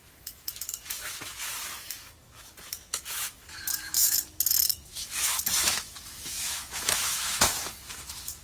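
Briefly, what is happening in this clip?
Spinning fishing reel ratcheting and clicking in irregular runs as a sturgeon is fought and reeled in.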